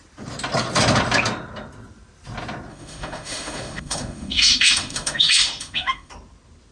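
Rustling and handling noises at a wire budgie cage, then a few sharp, loud budgerigar squawks about four and a half to five and a half seconds in.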